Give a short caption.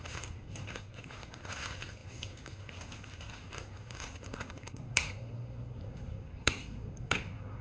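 Instant noodles being mixed with sauce on a plate with metal chopsticks.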